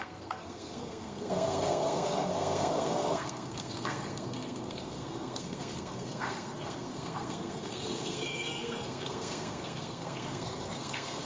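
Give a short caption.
Food deep-frying in a steel wok of hot oil: steady sizzling and bubbling, with short clinks of a metal skimmer against the wok.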